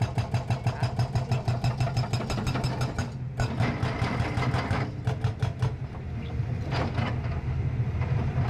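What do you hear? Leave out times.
Hydraulic breaker on a Caterpillar 320D2 excavator hammering into a concrete road slab in rapid, evenly spaced blows, over the steady hum of the excavator's diesel engine. The hammering stops briefly several times and starts again.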